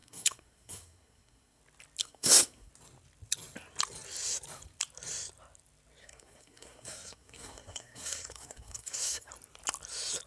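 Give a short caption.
Eating rice and chicken curry by hand: fingers mixing rice into the gravy on a steel plate, along with close-up chewing and mouth sounds as many short clicks and wet smacks.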